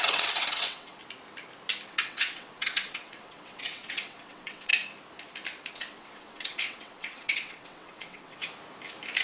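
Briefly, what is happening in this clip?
Plastic transforming toy car being folded and snapped back together by hand: a run of sharp plastic clicks and clatters.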